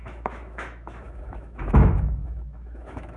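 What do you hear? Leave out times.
Hands mixing slime in a clear plastic tub: scattered small clicks, taps and scrapes of fingers and plastic.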